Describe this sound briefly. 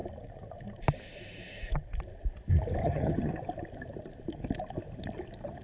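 Scuba diver breathing through a regulator underwater: a short hiss on each inhale.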